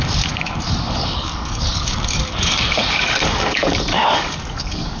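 Small clicks and rattles of handling noise over a steady low rumble, with one short, brighter sound about four seconds in.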